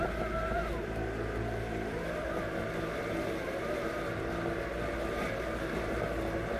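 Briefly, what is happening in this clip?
Robotic lawn mower's electric motors running with a steady hum made of several fixed tones.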